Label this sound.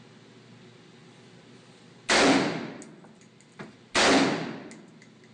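rifle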